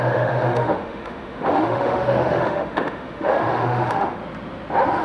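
The drive motors and gearbox of a 1986 Radio Shack Robie Sr. toy robot run in four short stretches of about a second each, with brief pauses between, as the robot is driven by its remote control.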